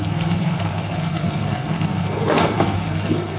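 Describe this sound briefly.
A steady low machine hum.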